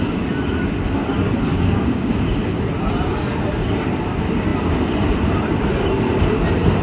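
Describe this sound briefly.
Indian Railways passenger coaches of the Aronai Express rolling past along the platform.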